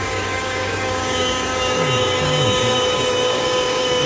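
Chef'sChoice electric food slicer running with a steady motor hum while prosciutto is pushed through its spinning blade.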